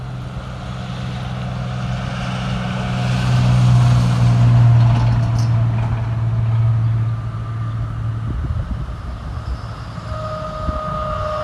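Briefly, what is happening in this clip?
Stadler ABe 4/12 metre-gauge electric low-floor train approaching and passing close by, with wheel and rail noise.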